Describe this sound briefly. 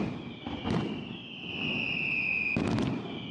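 Aerial fireworks display.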